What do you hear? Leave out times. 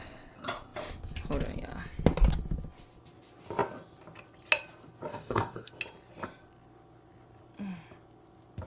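White wine poured from a bottle into a stemmed wine glass.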